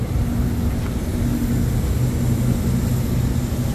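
Steady low drone of a ship's machinery, holding two low hum tones, with a faint hiss of rain over it.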